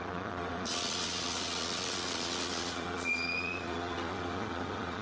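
NJ Transit Comet commuter coaches rolling slowly past over a steady low train hum. A high hiss of air starts about a second in and lasts about two seconds, followed by a brief high-pitched squeal.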